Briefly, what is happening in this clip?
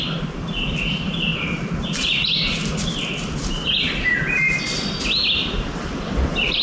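Small songbirds singing.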